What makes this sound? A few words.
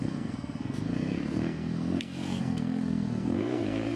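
minibike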